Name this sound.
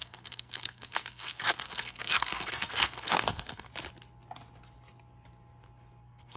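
card pack wrapper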